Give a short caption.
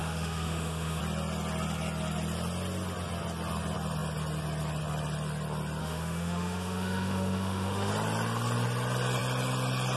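Cessna 210's six-cylinder piston engine and propeller running as the plane taxis. The engine note dips and rises a few times.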